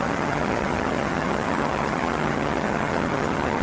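Steady low background hiss from the recording microphone, with no distinct sounds standing out.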